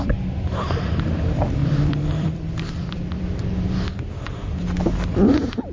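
Felt-tip marker scratching and rubbing as it traces around a paper template held on a wood block, with a few small clicks, over a steady low hum. A brief voice sound comes near the end.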